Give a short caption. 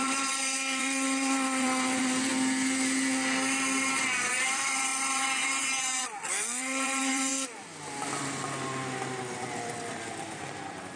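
Snowmobile engine held at high, steady revs.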